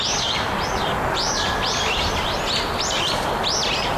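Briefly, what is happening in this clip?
Small birds chirping outdoors: a quick run of short chirps that rise and fall in pitch, over a steady outdoor background hiss.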